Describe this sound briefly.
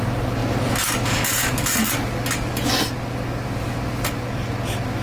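A steady low hum.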